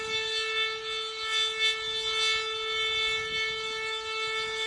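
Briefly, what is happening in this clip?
Fire station's electromechanical alarm siren calling out the volunteer fire brigade.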